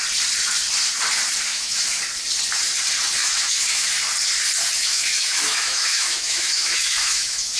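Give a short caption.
Liquid squirted from a squeeze bottle, hissing and splashing over a snake's wound and running across a stainless-steel table: the wound being washed out.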